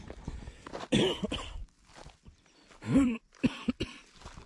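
A man with a sore throat coughing and clearing his throat in two short bursts, about a second in and again about three seconds in.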